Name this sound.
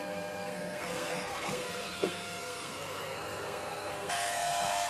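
pet clipper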